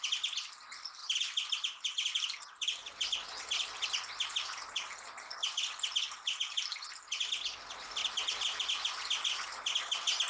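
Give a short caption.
Japanese white-eye singing: quick twittering phrases of rapid high notes, repeated one after another with short gaps.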